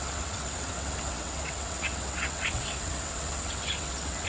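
Riverside insect drone: a steady high-pitched whine from insects, with about eight short, faint animal calls scattered through it and a low rumble underneath.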